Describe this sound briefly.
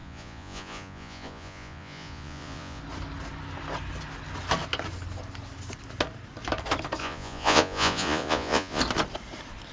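Hard plastic front-end shroud panel being pushed and pressed into place by hand, with irregular clicks and knocks as its push-in clips and tabs snap home, over a faint steady low hum.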